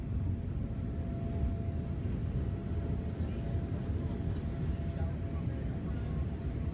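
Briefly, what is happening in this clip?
Boeing 787 jet engines at takeoff power heard inside the passenger cabin during the takeoff roll and liftoff.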